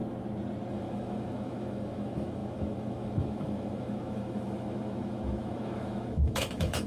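Steady hum of a cabinet incubator's fan motor. A quick cluster of three or four sharp clicks comes near the end.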